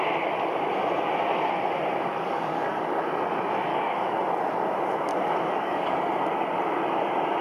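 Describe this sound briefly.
Airbus A318's CFM56 turbofan engines running at low thrust as the jet taxis and lines up on the runway: a steady rushing jet noise that swells briefly a few times.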